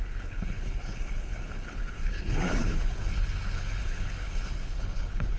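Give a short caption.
Yamaha WaveRunner jet skis running across open water: a steady engine and jet-pump drone with wind buffeting the microphone and water rushing from the wake.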